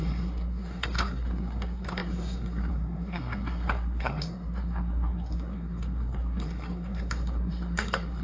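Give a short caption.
Beagle eating dry kibble from a stainless-steel bowl: irregular crisp crunches and clicks of the pellets being bitten and picked from the bowl, over a steady low hum.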